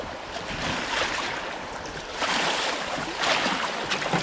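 River water splashing and rushing around a landing net held in the current beside a drift boat, with wind on the microphone. The splashing grows louder about halfway through.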